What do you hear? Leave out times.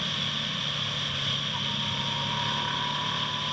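Honda ST1300's V4 engine running at a steady cruise under a continuous high hiss of wind and road noise.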